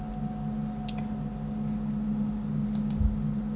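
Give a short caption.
Computer mouse clicking, sparse single clicks and quick runs of three or four, as edges are picked one by one in 3D modelling software. One click near the two-thirds mark is louder. A steady low hum runs underneath.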